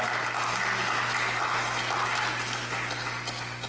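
Congregation applauding, the clapping fading away over about four seconds.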